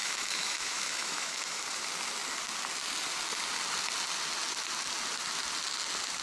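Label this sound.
frying sausage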